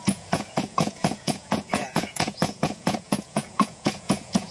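Wooden pestle pounding chilies in a wooden mortar: a steady run of rapid, even knocks, about five a second.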